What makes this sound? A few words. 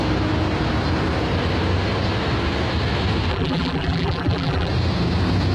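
truck engine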